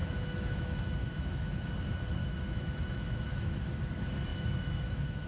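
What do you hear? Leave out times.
Cabin noise inside a Boeing 737-900ER heard from a window seat over the wing: a steady low rumble of airflow and CFM56 jet engines, with a few faint steady whines above it.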